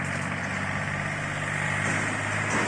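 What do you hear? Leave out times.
Small farm tractor's diesel engine running as it tows a loaded trailer down a dirt track, growing louder as it approaches, its engine note shifting a few times.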